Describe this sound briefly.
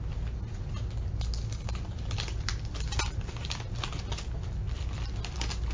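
Wax-paper wrapper of a 1979 Topps baseball card pack being peeled open by hand: irregular crinkling and crackling throughout, over a steady low hum.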